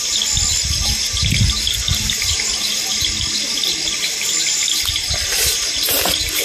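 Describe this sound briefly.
Close-up wet chewing and lip-smacking of people eating rice and fried fish with their hands.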